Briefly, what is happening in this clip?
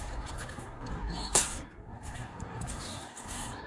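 Dry palm fronds and grass rustling in short scrapes as they are cut and gathered with a knife.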